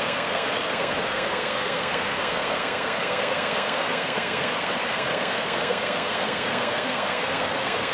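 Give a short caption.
Water rushing over a low weir and through the rocky shallows below it, a steady, unbroken rush.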